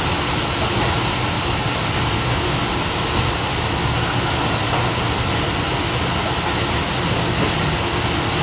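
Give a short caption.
Keio 7000 series electric train running at speed, heard inside the passenger car: a steady rumble of wheels on rail.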